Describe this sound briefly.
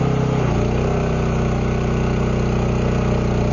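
Engine of a truck-mounted high-pressure sewer jetter running steadily.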